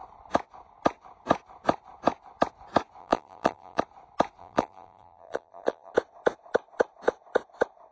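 Regent BR9 9mm Hi-Power-clone pistol firing a rapid string of about twenty shots, two to three a second, stopping about seven and a half seconds in. The recording's audio of the shooting is faulty, which the uploader acknowledges.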